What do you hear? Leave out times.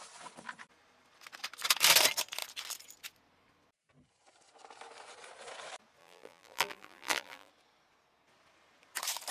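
Objects being crushed under a car tyre one after another: an inflatable rubber hopper toy, a plastic toy car and a toothpaste tube. Stretches of hiss alternate with loud crunching, sharp plastic cracks and snaps, each chunk starting and stopping abruptly.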